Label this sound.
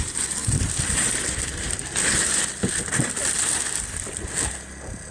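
plastic sheet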